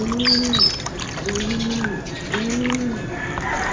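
Racing pigeons cooing: three low coos, each rising then falling in pitch, about a second apart. A few short, high chirps from another bird come near the start.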